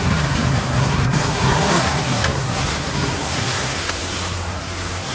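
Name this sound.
outboard engine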